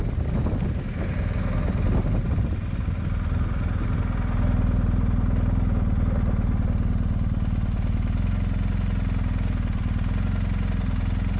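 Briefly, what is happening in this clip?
Motorcycle engine running steadily while riding, with a continuous noisy rush over the engine note.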